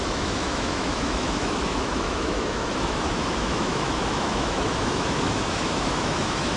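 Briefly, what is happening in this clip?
Waterfall: a steady, loud rush of falling water that stays even throughout.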